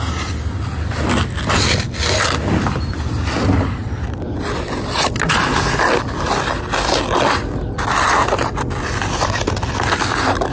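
Snow being scraped and crunched by a hand and a small finger snowboard, in a series of short, irregular scrapes, with one sharp click about five and a half seconds in.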